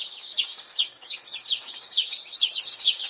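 A large brood of two-day-old chicks peeping together in a brooder: a constant, overlapping chorus of short, high, downward-sliding peeps.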